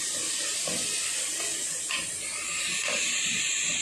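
Chopped onions sizzling steadily in hot oil in an aluminium pressure cooker as they sauté, with a few strokes of a plastic ladle stirring and scraping the pan.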